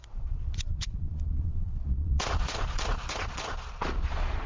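A magazine clicks into a stainless Smith & Wesson Model 2206 .22 LR pistol. About two and a half seconds in, the unsuppressed pistol fires six or seven quick shots in a rapid string. Wind rumbles on the microphone underneath.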